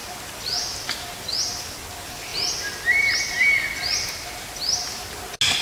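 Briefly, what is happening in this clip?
Birds calling outdoors.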